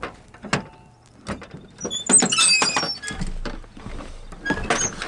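Footsteps and knocks on wooden steps at a trailer doorway, with a brief high squeak about two seconds in, like a door or its hinge being worked.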